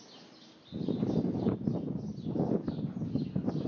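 Small birds chirping repeatedly in a barn. From about a second in they are half covered by a loud, irregular rustling and rumbling noise.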